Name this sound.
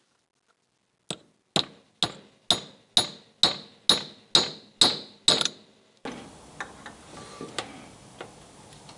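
rifle bolt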